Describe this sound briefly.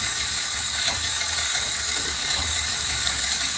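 LEGO Technic ski lift running: its small electric motor and plastic pulley wheels make a steady, quiet whirring hiss as the string cable moves over them.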